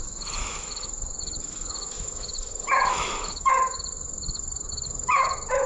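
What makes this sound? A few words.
animal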